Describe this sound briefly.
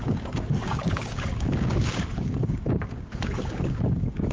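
Wind buffeting the microphone in a loud, gusty rumble, with choppy water splashing against a small boat.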